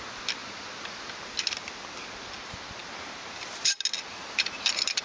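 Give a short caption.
Metal frame poles of a Snow Peak Tortue Pro shelter clinking and rattling against each other as they are picked up and handled, in several short bursts of sharp clicks.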